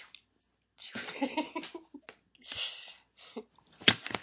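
A woman laughing in short pulsing bursts, with a sharp knock about four seconds in.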